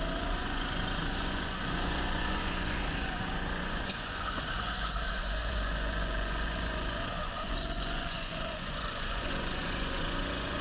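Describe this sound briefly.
Onboard sound of a rental go-kart driven at speed: its note climbs in repeated rising glides and drops away again, over a steady rush of wind and road noise.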